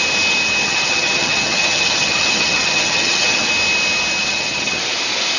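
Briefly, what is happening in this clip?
Jet turbine running steadily on an airport apron: a continuous rushing hiss with two thin, steady high-pitched whining tones over it.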